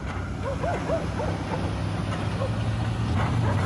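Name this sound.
dog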